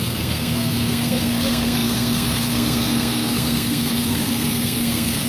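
Rotexmaster tub crusher running and grinding, with a wheel loader's diesel engine running close by: a loud, steady machine din with a constant hum.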